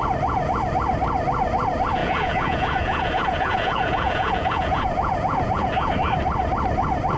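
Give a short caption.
Fire truck siren sounding a fast rising-and-falling warble over the truck's engine and road noise.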